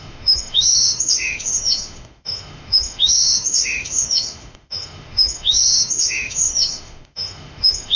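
Bird chirps and whistles played as a short loop: the same phrase of high calls repeats about every two and a half seconds, with a brief silent gap between repeats.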